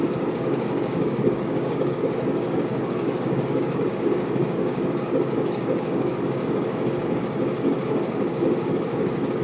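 Steady low background rumble, even in level, with no distinct events.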